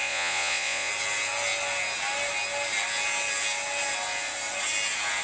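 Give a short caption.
FLEX FX2141R 24-volt brushless rear-handle circular saw with a 7-1/4-inch blade cutting steadily along a pressure-treated 2x board after a plunge cut, with a steady motor whine under the cutting noise.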